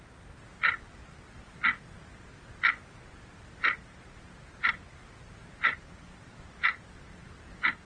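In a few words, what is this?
ticking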